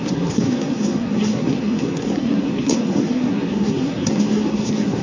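Gloved fingers plucking basil leaves off their stems: faint soft snaps and rustles with a few small clicks, over a steady low hum.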